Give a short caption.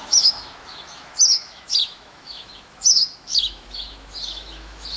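A small bird chirping over and over.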